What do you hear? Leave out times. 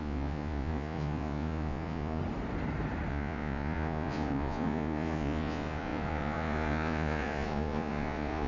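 City street traffic.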